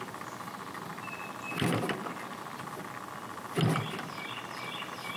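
Two brief knocks about two seconds apart over a quiet background, with a faint steady high hum and a few short, faint high chirps.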